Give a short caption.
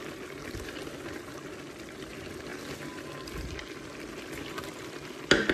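Wooden spoon stirring a large aluminium pot of meat simmering in broth: a steady bubbling hiss with scattered small knocks of the spoon.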